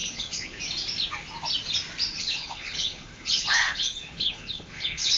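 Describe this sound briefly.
Small birds chirping and twittering faintly and continuously.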